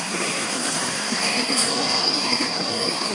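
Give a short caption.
Freight cars of a long intermodal train, double-stack containers and highway trailers on flatcars, rolling steadily past: a continuous heavy rumble of wheels on rail.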